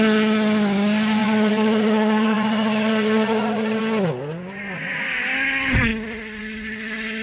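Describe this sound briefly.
Rally car engine running hard at high revs as the car passes at speed on a gravel stage.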